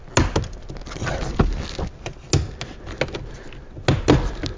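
Sharp plastic clicks and knocks of a car's dashboard trim and climate control panel being worked loose from its clips. There is a handful of separate clicks with light taps between, and two loud ones close together near the end.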